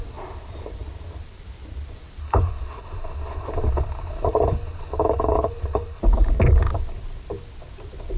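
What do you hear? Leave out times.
Kayak being paddled along: uneven paddle strokes and water sloshing against the boat, with a few sharp knocks.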